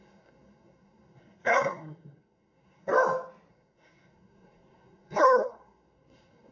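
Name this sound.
dog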